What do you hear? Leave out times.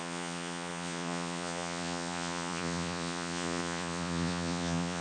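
Floodwater running across a yard in heavy rain: a steady rushing wash of water.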